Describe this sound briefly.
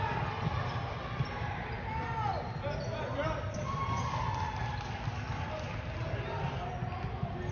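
A basketball bouncing on a hardwood gym floor during play, over continuous chatter and calls from players and spectators echoing in a large gym.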